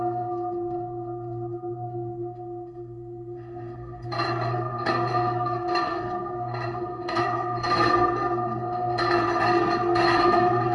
pont de Précy-sur-Oise, Pl. de la Gare, Précy-sur-Oise, France - Pont de Précy 3
Vibration of the adjacent pedestrian footbridge at the passage of cars on the bridge, recorded with Zoom H5+AKG C411.
Hauts-de-France, France métropolitaine, France, 7 January 2022, 18:38